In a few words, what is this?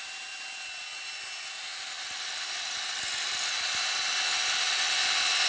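electric drill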